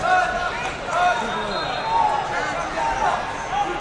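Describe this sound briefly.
Busy wrestling tournament hall: many overlapping voices of coaches and spectators shouting and talking. Several short, shrill referee whistle blasts cut through, with occasional thuds of bodies hitting the mats.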